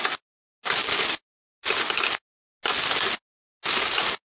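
Screwdriver turning out a mounting screw on a Briggs & Stratton primer-type carburetor, in five short twists about a second apart.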